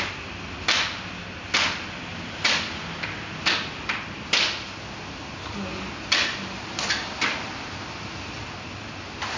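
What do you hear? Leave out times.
A steady low hum and hiss.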